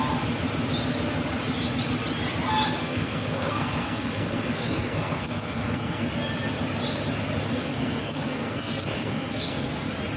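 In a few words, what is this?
bird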